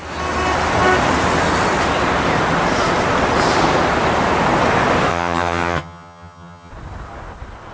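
Steady city street traffic noise, a dense wash of passing vehicles, which cuts off abruptly about five and a half seconds in to a much quieter background.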